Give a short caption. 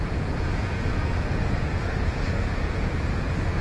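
Steady night-street noise with a low rumble of traffic, and wind buffeting the microphone.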